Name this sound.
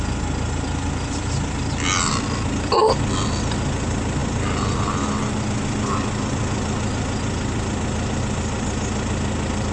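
car engine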